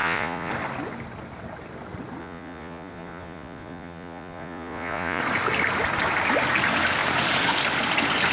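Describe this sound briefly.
Steady hiss of running water.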